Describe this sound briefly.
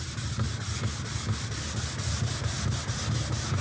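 Hand wet-sanding of single-stage car paint with 1500-grit paper on a sanding block: quick, rhythmic back-and-forth rubbing strokes that flatten out paint runs.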